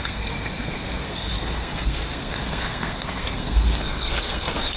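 Rural outdoor ambience: small birds chirping, with a quick run of chirps about three and a half seconds in, over a steady high-pitched whine and a few light clicks.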